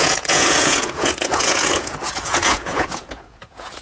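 Hook-and-loop (Velcro) tearing as a swappable tool-pocket panel is pulled out of a Veto Pro Pac Tech Pac Wheeler tool backpack. Two loud rips come in the first second or so, then shorter crackling tears that die away after about three seconds.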